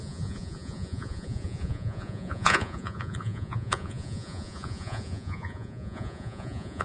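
Allen key turning screws in a treadmill's plastic cover: a few sharp metal clicks and taps, the loudest about two and a half seconds in and a small cluster near the end, over a steady low rumble.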